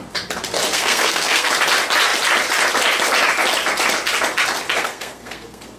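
Audience applauding. The clapping starts just under half a second in, holds steady, and dies away near the end.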